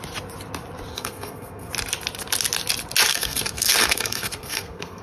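Foil Pokémon card booster pack crinkling and being torn open by hand, starting about one and a half seconds in, with two loud rips about two and a half and three and a half seconds in.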